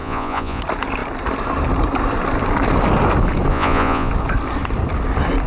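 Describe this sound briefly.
2015 Pivot Mach 6 mountain bike descending fast on a dirt trail: knobby tyres rolling and skidding over dirt, with the bike rattling and knocking over bumps and a low rumble of wind on the microphone.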